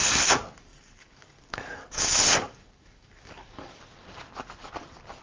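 Two strong puffs of breath, about two seconds apart, blown through a laptop heat sink's vents to clear out dust. Faint rustling follows.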